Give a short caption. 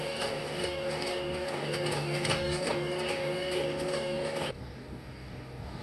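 Artificial-turf infill machine running.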